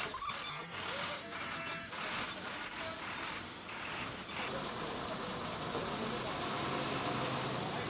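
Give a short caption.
City buses running and pulling out across a depot yard.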